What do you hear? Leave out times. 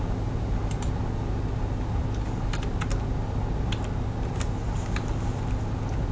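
Scattered keystrokes on a computer keyboard as a number is typed in: short, uneven clicks over a steady low hum.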